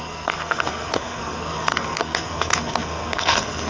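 About a dozen irregular, sharp clicks and crackles right at the microphone, over a steady low hiss, as the white wolf's fur is pressed up against the camera.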